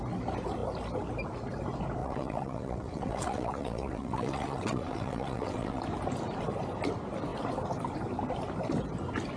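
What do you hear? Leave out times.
Water lapping and trickling against a fishing kayak's hull as it moves, with scattered light knocks and clicks.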